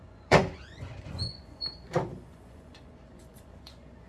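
Interior door being opened: a sharp loud click of the handle and latch about half a second in, a brief high squeak, then two more knocks as the door swings open.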